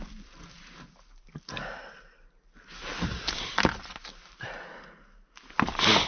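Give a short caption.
Handling noise: a few faint clicks.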